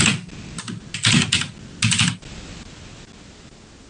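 Typing on a computer keyboard: several quick bursts of keystrokes in the first two and a half seconds.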